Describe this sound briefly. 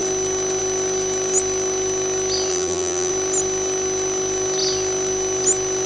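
Nestlings in a prothonotary warbler nest.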